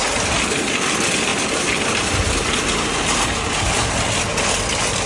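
A line of nested red plastic-and-wire shopping carts rolling over asphalt, wheels and baskets rattling and clattering together, with a louder clank right at the start.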